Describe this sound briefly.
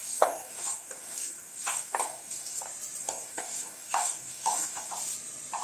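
Knife cutting through an onion held in the hand, many short crisp cuts with pieces dropping into a metal pan, while poultry clucks in the background.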